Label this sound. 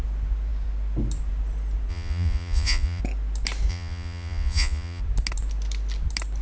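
computer mouse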